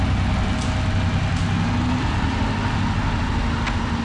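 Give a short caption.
Refuse truck's diesel engine running, a steady low rumble with a few faint clicks.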